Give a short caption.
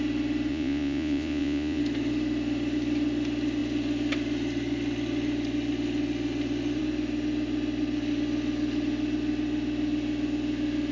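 John Deere 1025R subcompact tractor's three-cylinder diesel engine running steadily while the loader and grapple lift brush.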